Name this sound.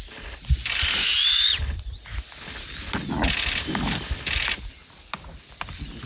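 animal call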